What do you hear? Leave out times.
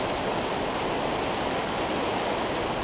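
Steady wind rushing over the microphone of a camera riding on a model paraglider in flight, an even noise with no motor tone.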